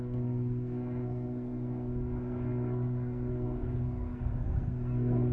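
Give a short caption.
Steady engine hum held at one constant pitch.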